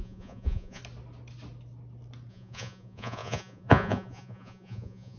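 Light clicks and taps of baking utensils and containers handled on a kitchen counter, with one sharp knock about three and a half seconds in, over a steady low hum.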